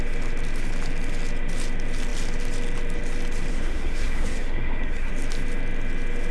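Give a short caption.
Paper wrapping rustling and crinkling as small accessories are unwrapped from a box, over a steady background hiss with a faint hum.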